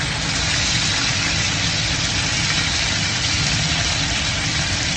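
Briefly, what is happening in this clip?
Chicken pieces sizzling steadily in a hot grill pan with a honey and chicken stock glaze, over a low steady hum.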